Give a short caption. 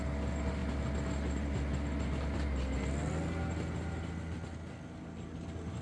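Compact tractor engine running steadily as the tractor drives along scraping snow.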